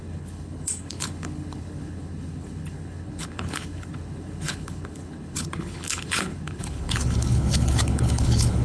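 Hands squeezing and kneading slime, making scattered sticky clicks and pops, with the sharpest near half a second in and around five and a half seconds in. A steady low hum lies underneath and gets louder from about six and a half seconds in.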